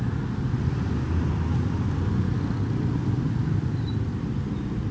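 Steady low rumble of a motorcycle ridden slowly through congested traffic, heard from the rider's own action camera, with road and traffic noise around it.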